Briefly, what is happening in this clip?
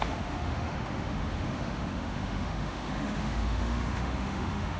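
Road traffic at a crash scene: a steady low rumble of car and truck engines.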